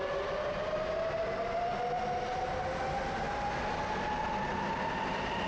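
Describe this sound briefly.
Sapporo Municipal Subway Namboku Line 5000-series rubber-tyred train pulling away from the platform. Its inverter and traction motors whine in several tones that rise steadily in pitch as it gathers speed, over a loud running rumble.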